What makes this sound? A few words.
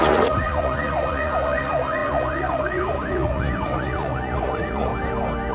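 siren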